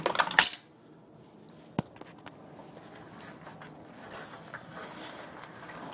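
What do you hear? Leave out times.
Water heater drain valve being turned open by hand.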